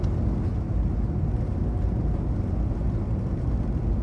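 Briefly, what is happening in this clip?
Cabin noise of a Boeing 787-9 on its takeoff roll, heard at a window seat beside its Rolls-Royce Trent 1000 engine: a steady deep rumble of jet engines and wheels on the runway.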